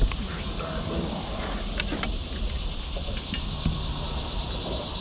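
Steady high insect drone from the riverside woods, with scattered small clicks and taps of fishing tackle being handled on a boat deck.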